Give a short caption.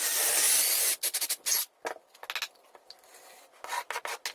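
A drill bit boring holes into a wooden block, cutting noisily in two spells.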